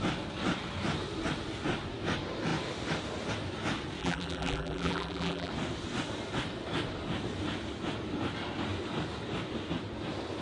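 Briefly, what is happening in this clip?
Steam locomotive R 976 working under steam.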